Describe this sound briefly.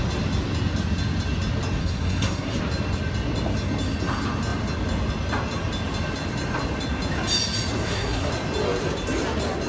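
BNSF freight train's autorack and covered hopper cars rolling past at close range: a steady low rumble of wheels on rail.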